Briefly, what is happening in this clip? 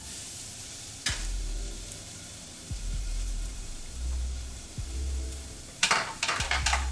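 Kitchen handling sounds: a series of separate sharp clicks and knocks of utensils and dishes on the counter and stove.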